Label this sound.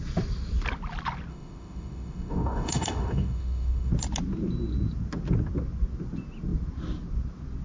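mouse click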